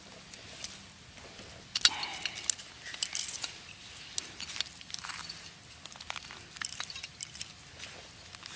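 Close handling noise on the ice: scattered light clicks and taps with rustling, thickest for a couple of seconds about two seconds in.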